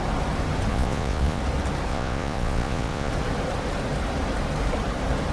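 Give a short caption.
Steady rain falling, an even dense hiss with a deep low rumble beneath it.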